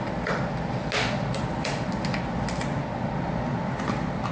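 Light, scattered clicks and ticks of duct tape being handled and pressed onto a cut plastic bottle, the sharpest about a second in.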